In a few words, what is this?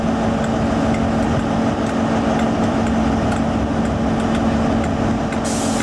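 diesel locomotive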